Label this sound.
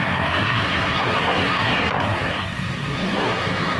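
car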